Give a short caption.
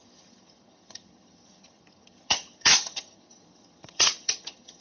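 Adhesive tape crackling and clicking as it is peeled from a laptop LCD panel's video cable connector, in small scattered bursts.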